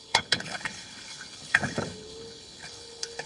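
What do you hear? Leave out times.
Insects buzzing steadily in a high band.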